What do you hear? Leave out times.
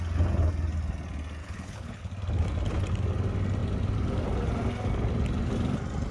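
Riding on a motorcycle: a heavy wind rumble on the microphone that comes and goes, over a small engine running, with voices talking now and then.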